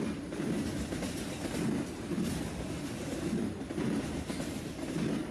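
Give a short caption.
Freight train autorack cars rolling steadily past close by.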